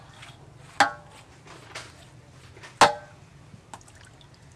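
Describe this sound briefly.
Water poured and splashing over a raw cow leg in a stainless steel bowl as it is washed, with many sharp knocks and splashes from handling the meat in the bowl.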